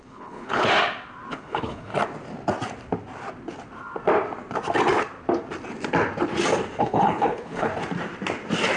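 Cardboard box being opened by hand: flaps pulled back and packing insert shifted, giving irregular rustling and scraping with sharp clicks and taps.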